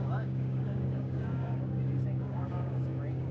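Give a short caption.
Shuttle boat's engine running steadily under way, a continuous low hum.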